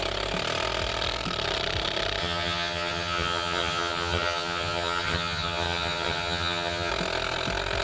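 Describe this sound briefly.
Homemade scroll saw driven by a 12 V 775 DC motor running steadily, its blade sawing through thin plywood.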